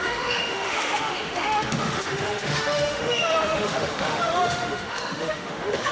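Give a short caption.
Indoor football on a wooden sports-hall floor: indistinct voices of players and onlookers calling out throughout, with the ball being kicked and bouncing, echoing in the large hall.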